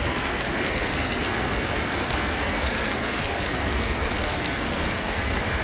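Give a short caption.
Steady rain falling: an even hiss with scattered drop ticks.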